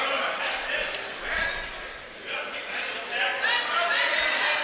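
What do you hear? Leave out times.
Basketball bouncing on a hardwood gym floor, with players' and spectators' voices echoing in the gym.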